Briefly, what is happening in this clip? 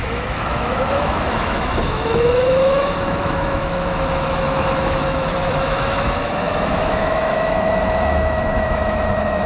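Sur-Ron X electric dirt bike riding.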